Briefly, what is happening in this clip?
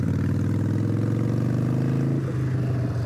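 Exhaust of a 2017 Harley-Davidson Iron 883 Sportster's air-cooled V-twin through Vance & Hines Shortshots slip-ons, stage 1 tuned, as the bike is ridden at low speed.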